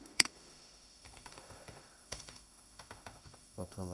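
Typing on a computer keyboard: one sharp click about half a second in, then a run of lighter, irregular key taps.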